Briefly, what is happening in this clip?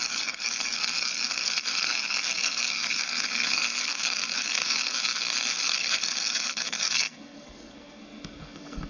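Electric arc welding on the lawnmower's steel deck, a steady crackling hiss as a patch plate is welded over the torn wheel mount.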